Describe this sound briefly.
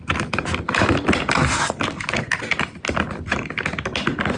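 Quick clicking and rattling of 3D-printed plastic lock parts being handled and fitted, with a plastic key worked in its keyhole.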